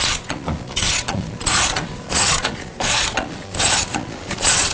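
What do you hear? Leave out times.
Ratchet wrench with a 17 mm socket swung back and forth on the lower shock-absorber mounting nut, its pawl clicking in a burst on each back-stroke.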